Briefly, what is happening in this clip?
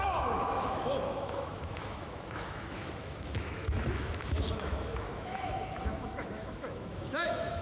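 Judo bout on a tatami: voices shouting out in short calls, over dull thuds of the fighters' feet and bodies on the mat.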